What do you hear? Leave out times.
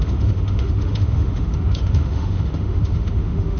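Steady low rumble of engine and airflow noise inside the cabin of an Airbus A319 airliner.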